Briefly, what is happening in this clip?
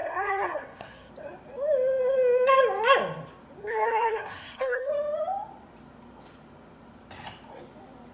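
Cocker spaniel crying.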